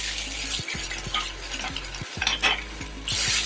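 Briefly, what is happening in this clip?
Fresh rice noodles dropping into a hot frying pan and sizzling as they fry and are pushed around.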